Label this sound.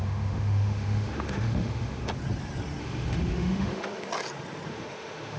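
car door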